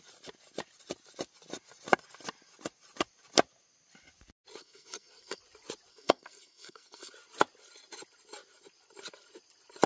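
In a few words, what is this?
chopping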